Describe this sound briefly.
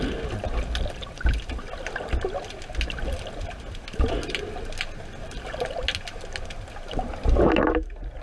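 Underwater sound: a low rushing of water moving against the camera housing, with many scattered sharp clicks and knocks from handling the speargun and spear shaft.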